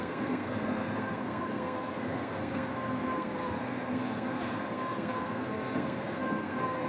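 Air rowing machine's fan flywheel whirring steadily as strokes are pulled, with a steady hum running under it.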